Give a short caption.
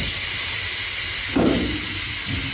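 Steady hiss of compressed air moving through the freshly installed front air shocks of a golf cart as the air system is tested. Two knocks stand out.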